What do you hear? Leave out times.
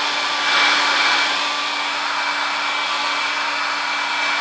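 A small electric motor with a fan switching on.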